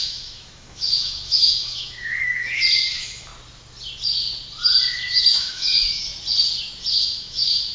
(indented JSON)
{
  "title": "Scottish Borders, UK - Birds singing in the barn",
  "date": "2013-06-12 11:00:00",
  "description": "There was a huge barn on the campsite where we were staying, and it was full of birds including swallows and swifts and blackbirds and wood pigeons (I think). The big resonant barn amplified their songs in such a lovely way that I wanted to document it. EDIROL R-09 left on top of an old boiler for 35 minutes - this is an excerpt of a much longer recording.",
  "latitude": "55.52",
  "longitude": "-2.63",
  "altitude": "119",
  "timezone": "Europe/London"
}